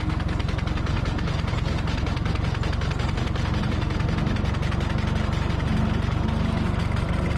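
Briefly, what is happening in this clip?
Small tractor engine running steadily at low revs while driving an old Minneapolis Moline sickle bar mower through tall grass, with the mower's rapid mechanical clatter mixed in. The revs are kept low because the mower is old and its belt is worn.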